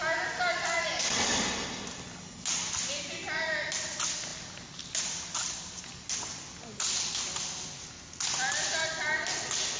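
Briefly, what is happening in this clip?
Irregular sharp slaps and thuds on a hardwood gym floor: long jump ropes hitting the floor and feet landing. Children's voices chatter throughout, and everything echoes in the large gym.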